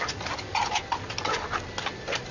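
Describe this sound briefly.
A spoon knocking and scraping in a frying pan of crab pieces as they are stirred: irregular clicks and knocks, often in quick runs.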